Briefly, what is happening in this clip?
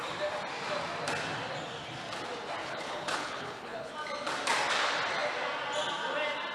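Squash rally sounds: racket strikes and the ball smacking off the court walls, a few sharp knocks spread irregularly and echoing in the hall, with faint voices in the background.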